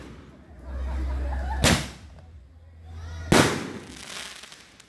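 Eight-shot firework tube firing two loud shots about a second and a half apart. The second shot is followed by a brief crackle as it bursts.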